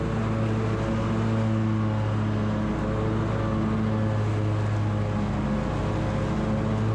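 Scag Tiger Cat zero-turn mower's engine running steadily with the cutting deck's blades engaged, mowing grass.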